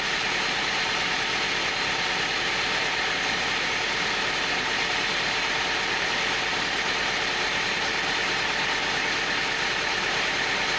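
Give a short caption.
Sawmill band saw running steadily, a continuous mechanical whir with a couple of steady tones and no breaks or changes in loudness.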